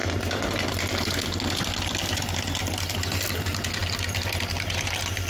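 EMD diesel locomotive idling while the train stands, a steady low engine hum with scattered light clicks over it.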